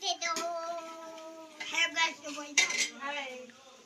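A voice singing, holding one long steady note and then going on in a few shorter phrases.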